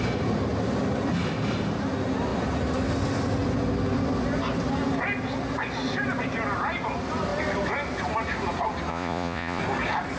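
Ride vehicle running steadily along its track with a low, even hum, with indistinct voices joining over it from about halfway through.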